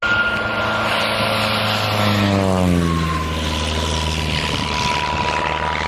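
Propeller-driven airplane flying past: its engine and propeller note starts abruptly under half a second in and slides down in pitch about two and a half seconds in as it goes by.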